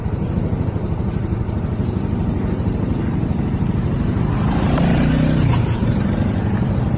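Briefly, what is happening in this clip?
Motorcycle out on the road, its engine running under steady road and wind noise.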